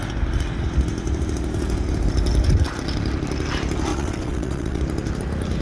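Small engine of a radio-controlled 'stick' model airplane running steadily with a buzz.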